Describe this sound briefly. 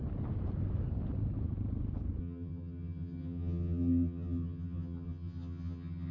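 Motor vehicle engine running under load.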